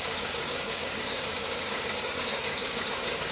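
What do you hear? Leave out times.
1969 Corvette V8 starting cold after three months standing.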